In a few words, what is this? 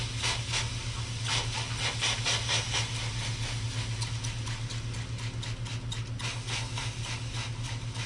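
cutting torch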